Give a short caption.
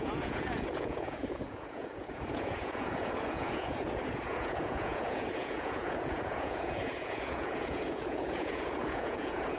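Wind buffeting the phone's microphone over the rumble of inline skate wheels rolling on asphalt.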